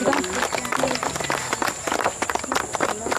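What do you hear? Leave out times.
A group of people clapping their hands.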